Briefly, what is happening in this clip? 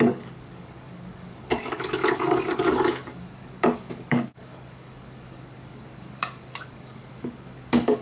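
Light plastic clicks and knocks of toy cookware being handled: a plastic ladle tapping and scraping in a small plastic saucepan and against a plastic bowl.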